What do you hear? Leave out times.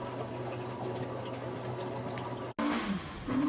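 Modified 1.8-litre Ford Crossflow four-cylinder engine running on an engine dyno.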